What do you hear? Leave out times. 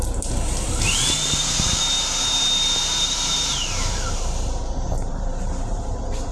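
Built-in hand dryer in an M7 railcar restroom sink unit.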